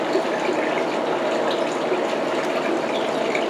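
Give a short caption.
Steady rushing background noise, with scattered small clicks and clinks of a metal fork against glass dishes during eating.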